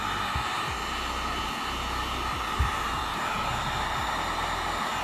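Heat gun blowing hot air steadily, a constant rush with a faint whine, shrinking heat-shrink tubing over carburetor vent hoses.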